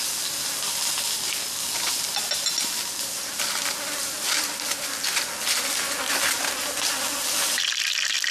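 Insects buzzing, with scattered small ticks and crackles. About seven and a half seconds in, loud sizzling starts as a chicken head fries in oil in a pan.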